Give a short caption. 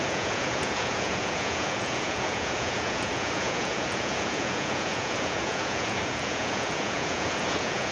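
Steady rain falling.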